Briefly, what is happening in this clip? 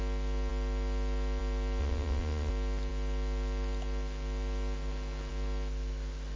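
Steady electrical mains hum: a constant low buzz with a ladder of evenly spaced overtones that does not change.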